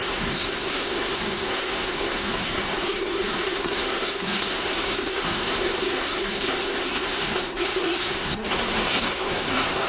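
MIG (wire-feed) welding arc burning steadily with an even sizzle much like bacon frying, the sound of a machine with its settings correctly adjusted. The arc strikes suddenly at the start and breaks off for a moment twice near the end.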